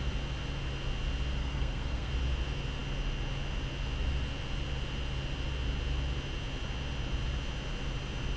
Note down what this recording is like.
The long and haunting sound of a boiler room. The heaters produce warmth for a major part the university, so in fact, more than an half of the city.